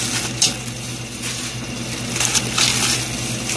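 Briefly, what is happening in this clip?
Aluminium-foil parcels crinkling and knocking as they are set down one by one on a wire steaming rack inside a metal pot.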